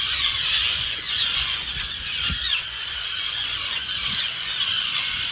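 A colony of terns giving a continuous chorus of harsh, overlapping alarm calls as many adults circle overhead: the nesting birds are agitated by a person among their chicks.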